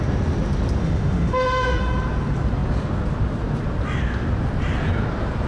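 Steady city traffic rumble, with one short vehicle horn toot about one and a half seconds in: a single steady tone lasting under a second.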